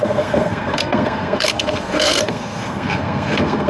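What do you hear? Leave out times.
Hand ratchet clicking in repeated strokes as the brake caliper bolts are run down.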